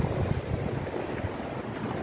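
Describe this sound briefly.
Sea waves breaking and washing up over a shingle beach, the surf swelling and easing in long surges, with wind on the microphone.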